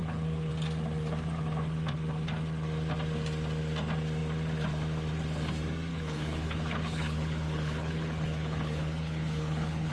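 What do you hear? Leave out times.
Ventrac 4500Z compact tractor's engine running steadily under load as its front bucket works through river rock, with scattered clacks of stones knocking together.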